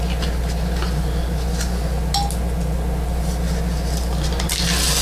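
Light handling of a laser-cut, pre-fused fabric applique piece: a couple of faint clicks, then a short rustle of fabric and paper backing about four and a half seconds in, over a steady low hum.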